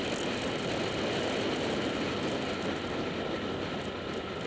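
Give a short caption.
Motorcycle riding at road speed: a steady engine drone under heavy wind rush on the on-board action camera's microphone.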